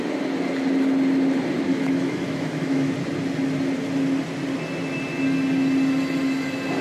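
Ominous film-score drone played through a TV speaker: a low held note, with a thin higher tone joining about four and a half seconds in.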